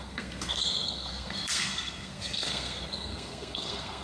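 Badminton rackets striking a shuttlecock, sharp pops about every second or so with the loudest near the end, and shoes squeaking briefly on the sports-hall floor in between, in a reverberant hall.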